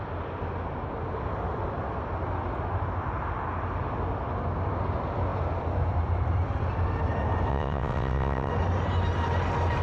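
Pro Boat UL-19 RC hydroplane's brushless electric motor whining as it runs at speed across the water, growing louder as it approaches, with a slightly rising whine in the second half over a low rumble.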